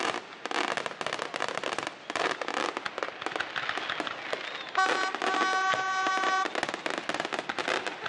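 Fireworks display: a dense, continuous run of sharp cracks and bangs from bursting aerial shells. A steady high-pitched tone sounds over them for about two seconds, a little past the middle, and briefly again near the end.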